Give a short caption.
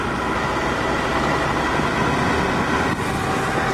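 A car driving, heard from inside the cabin: steady engine and road noise.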